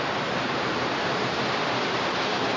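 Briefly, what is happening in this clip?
Shallow rocky creek running, a steady rush of water that grows gradually louder.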